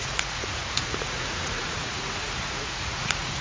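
Rain falling, a steady even hiss, with a few sharp ticks of drops landing close by.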